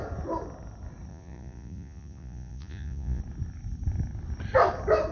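Kitten purring steadily in a low rumble while held down for bot fly larva removal; she is purring but not liking it. A few short, high-pitched voice sounds break in at the start and again about four and a half seconds in.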